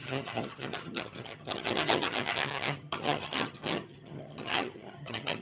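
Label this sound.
floor scraping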